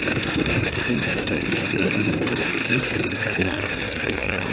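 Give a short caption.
Steady rush of wind on the microphone of a bicycle-mounted camera, with the hum of bicycle tyres rolling on tarmac.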